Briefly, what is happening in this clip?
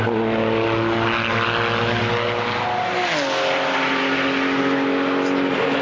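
Porsche sports cars' engines running on a race circuit.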